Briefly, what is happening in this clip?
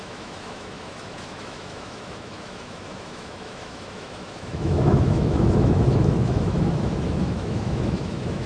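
Steady rain.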